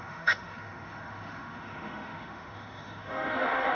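Locomotive air horn on a CSX coal train sounding a steady chord, starting about three seconds in and still going at the end, over a low background rumble. A single sharp click comes about half a second in.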